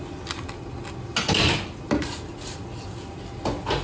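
A few light knocks and clatters of kitchen handling, the loudest about one and a half seconds in, as a plastic spatula sets a strip of bacon onto toast on a paper plate.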